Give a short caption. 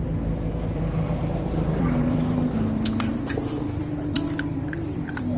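Someone eating a meal of rice and meat with a spoon.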